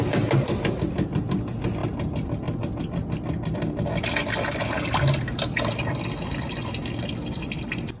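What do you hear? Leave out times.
Old gearbox oil pouring in a thin stream from the gearbox drain hole of a BMW Z3 and splashing as it lands.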